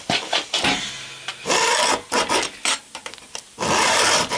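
Round file in a filing guide pushed forward across a cutter of a .325 Stihl saw chain, sharpening it: two long file strokes about two seconds apart, with lighter scrapes and clicks as the file is set on the tooth before them.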